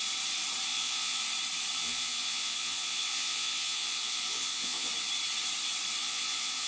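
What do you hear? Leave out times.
Large sawmill band saw running and cutting timber: a constant high-pitched hiss with a faint whine, with a few light knocks of wood being handled.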